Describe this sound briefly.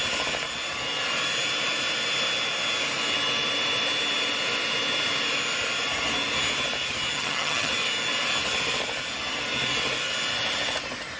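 Electric hand mixer running steadily, its twin beaters whipping through mashed sweet potato in a bowl.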